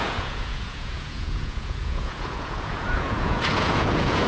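Sea surf on a beach, with a wave breaking loudly near the end, over the constant low rumble of wind buffeting the microphone.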